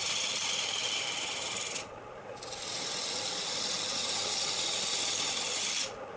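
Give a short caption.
A hand-held turning tool cutting a spinning wooden workpiece on a wood lathe, giving a continuous rasping scrape as the shavings come off.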